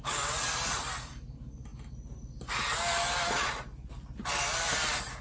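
Huina 1753 RC dump truck's electric motor and plastic gearbox whirring in three short runs of about a second each, each spinning up with a slight rising whine.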